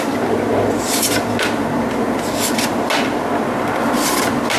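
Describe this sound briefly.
Stiff printed cardstock lobby cards being leafed through by hand: quiet rustling and sliding of card on card, broken by a scattering of short sharp ticks.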